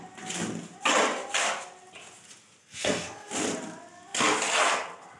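A mason's steel trowel scraping and scooping wet cement mortar, about seven rough scraping strokes of roughly half a second each, unevenly spaced.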